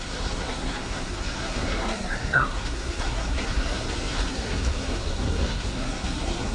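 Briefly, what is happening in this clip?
Mountain bike rolling downhill on a dry, stony dirt trail: a steady rush of wind buffeting the action camera's microphone over tyre crunch and the rattle of the bike.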